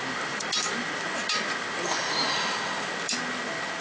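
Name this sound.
wrench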